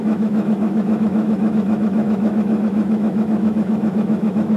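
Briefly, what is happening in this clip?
Desktop 3D printer running mid-print.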